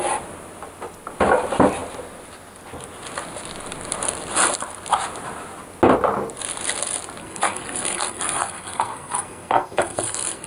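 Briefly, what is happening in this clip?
Plastic wrapping crinkling and rustling as it is pulled off a small MIDI keyboard.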